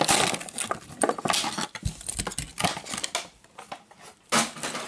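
Hot Wheels blister pack being torn open by hand: the plastic bubble and cardboard card crackling and ripping in a quick run of crackles and clicks, then one sharp click about four and a half seconds in.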